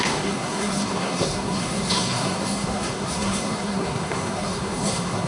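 Felt-tip marker scratching and squeaking in short strokes on a paper flip chart, faint, over a steady room hum. A few soft low thumps come near the end.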